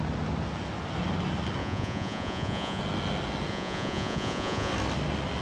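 Loud, steady street traffic: cars driving past close by, a dense wash of engine and tyre noise.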